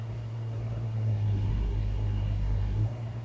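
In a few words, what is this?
hum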